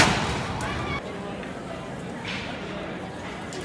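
Two sharp blows of hand tools striking a building's glass-and-metal entrance doors, in quick succession at the very start, followed by voices and street noise.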